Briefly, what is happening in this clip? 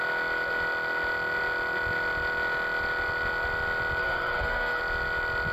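Radio-controlled model boat's motor running continuously with a steady whine, heard from on board.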